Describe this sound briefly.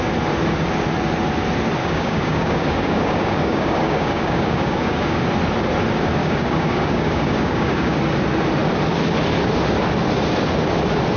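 Running noise inside a JR Kyushu 415 series (100 subseries) motor car at speed: the steady hum of its resistance-controlled MT54 traction motors over wheel-and-rail rumble.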